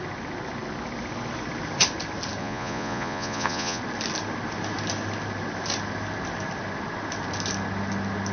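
A run of sharp clicks and light rustles over a steady background hiss, the loudest click about one and a half seconds in and smaller ones scattered through the rest.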